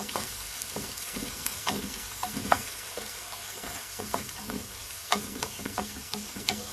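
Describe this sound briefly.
Sliced onions sizzling as they fry in oil toward golden brown in a non-stick pan. A wooden spatula stirs them.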